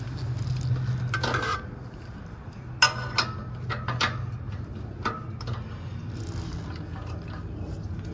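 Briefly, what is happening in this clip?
Scattered metallic clinks and clanks of a socket wrench with a long extension knocking against engine-bay metal as it is fitted onto an oxygen sensor on the exhaust manifold.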